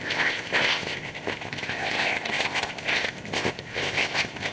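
A printed plastic snack bag and the packets inside it crinkling and rustling as hands rummage through them, in quick irregular crackles.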